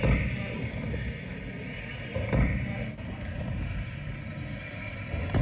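Pro kick scooter's wheels rolling over a concrete skatepark ramp, with three thuds of the scooter hitting the surface: one just after the start, one about two and a half seconds in, and one near the end.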